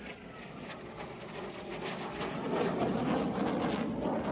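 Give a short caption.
Eurofighter Typhoon's twin jet engines heard from the ground during a display turn.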